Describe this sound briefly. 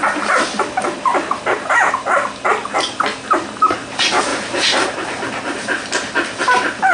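A litter of week-old Border Collie puppies squeaking and whimpering.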